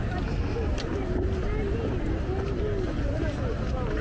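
Indistinct voices of passers-by talking over a low steady rumble of outdoor noise, with a single short thump about one and a half seconds in.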